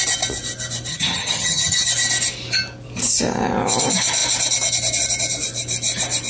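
Fingertips rubbing fine holographic glitter flat into the glue coat on a tumbler: a rapid, scratchy back-and-forth rubbing, working the loose glitter down so it lies flat. The rubbing drops away briefly about two and a half seconds in, then resumes.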